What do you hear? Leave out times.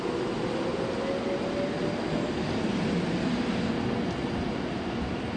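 Virgin Trains Class 390 Pendolino electric train moving along the platform.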